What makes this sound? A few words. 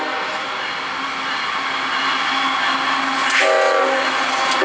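train horn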